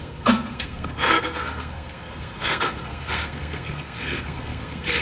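A man's heavy, uneven breathing with sharp intakes and sniffs, over a steady low hum.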